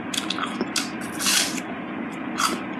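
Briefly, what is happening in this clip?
Close-up mouth sounds of a raw apple being eaten.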